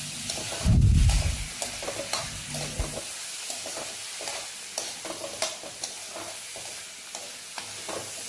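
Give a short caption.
Steel spoon stirring and scraping chopped vegetables frying in oil in a metal kadai, with scattered short taps of the spoon on the pan over a faint steady sizzle.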